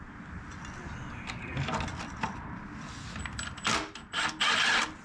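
Milwaukee M18 cordless impact driver running in three short bursts about three and a half seconds in, after light clinks of metal tools and parts being handled.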